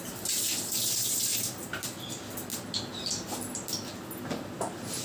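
Mustard oil heating in a wok on a gas burner, sizzling and spitting with scattered crackles and pops, and a louder hiss about half a second in that lasts roughly a second.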